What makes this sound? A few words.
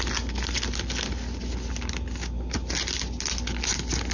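foil wrapper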